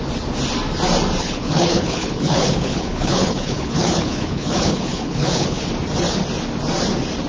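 Rhythmic forceful breathing, about two strokes a second, the breath drawn in and pushed out hard as in Sufi zikr qalbi breathing exercises.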